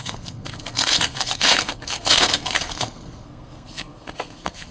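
A trading-card pack wrapper crinkling and tearing as it is opened, in several bursts between about one and two and a half seconds in. Quieter clicks of cards being handled follow.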